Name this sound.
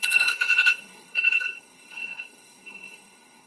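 phone alarm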